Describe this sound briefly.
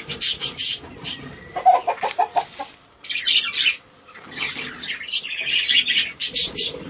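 Quaker parrot (monk parakeet) chattering in rapid, scratchy chirps and squeaks, broken by a few short lower calls, one of them dropping in pitch.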